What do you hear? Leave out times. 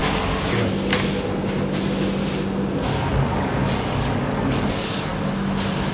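Japanese straw broom (hoki) sweeping a wooden floor.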